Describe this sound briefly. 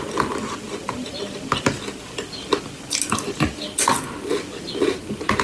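A person chewing a mouthful of crunchy Drumstick cereal: faint, irregular crunches and crackles with a few sharper clicks.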